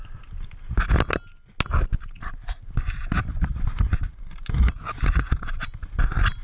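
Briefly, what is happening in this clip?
Handling noise on a body-worn GoPro: harness webbing and clothing rub and scrape against the camera.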